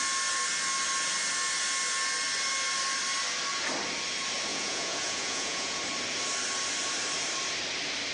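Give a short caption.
Twin circular saw blades of an automated log sawmill cutting spruce, a loud steady sawing noise with a faint whine under it. The hiss swells and eases several times as the log passes through the blades.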